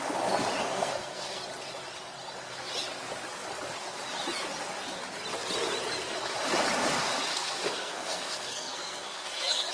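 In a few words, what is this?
waves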